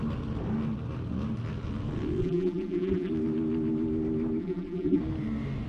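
Motorcycle engines in a group ride: a few short throttle blips, then about two seconds in one engine revs up and is held at a steady high pitch for about three seconds. It drops off and revs up and holds again near the end.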